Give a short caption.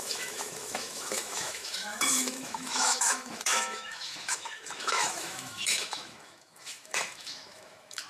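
Potato curry sizzling in a metal wok with water just added.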